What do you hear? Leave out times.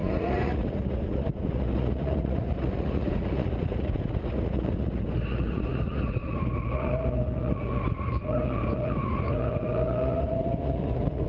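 Turbocharged Honda D16 four-cylinder engine running hard on track, its revs climbing and dropping back again and again with gearchanges and lifts, over heavy wind and road noise. Tyres squeal at times through the corners.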